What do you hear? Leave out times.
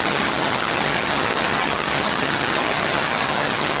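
River rapids: fast water rushing and churning over granite boulders in a steady, unbroken roar of whitewater.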